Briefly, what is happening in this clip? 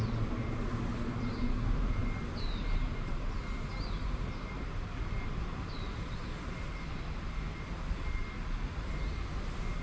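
Outdoor ambience of steady low traffic rumble.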